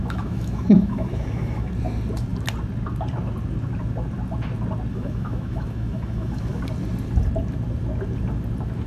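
Aquarium water trickling and dripping over a steady low hum, with scattered small splashes and clicks as the fish take food at the surface. A short loud burst comes about half a second in.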